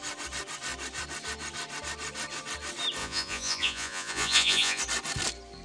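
A folding hand saw cutting through a thin wooden stick with rapid rasping strokes. The sawing stops abruptly near the end.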